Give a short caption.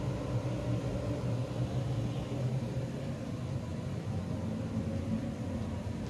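A steady low mechanical rumble with a faint steady tone in it, unchanging throughout, and a couple of faint clicks.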